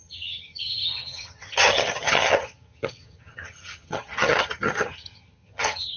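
A few short high squeaks from young macaques, then several bursts of rustling and scuffing as the towel-wrapped monkey and the plastic stools are handled.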